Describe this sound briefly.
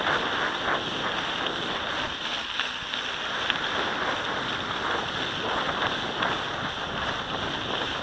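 Wind rushing over the camera's microphone as a mountain bike rolls along a gravel track, with steady tyre noise and small rattles.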